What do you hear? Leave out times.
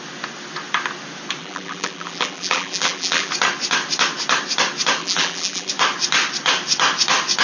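Orange plastic mallet tapping a socket set on a new IMS bearing, driving the bearing into its bore in a 2001 Porsche Boxster S engine. A few sharp taps, a lull with only light ones.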